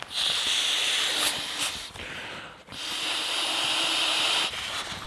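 Two long breaths blown by mouth into the valve of a sleeping pad, each an airy rush lasting under two seconds, with a pause between them. A single sharp click near the end.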